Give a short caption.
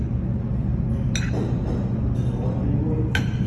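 Cutlery clinking against dishes: four sharp clinks.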